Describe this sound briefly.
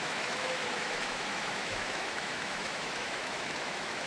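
A large audience applauding.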